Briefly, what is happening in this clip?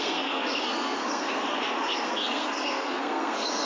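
Outdoor ambience: a steady background hiss with many birds chirping and twittering throughout.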